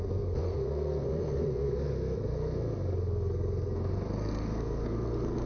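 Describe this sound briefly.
Enduro motorcycle engine running under load as the bike is ridden, holding a fairly steady note.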